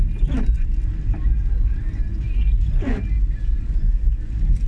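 Car cabin road noise: a steady low rumble of engine and tyres on a wet road, with two short swishes of the windscreen wipers, about half a second in and about three seconds in.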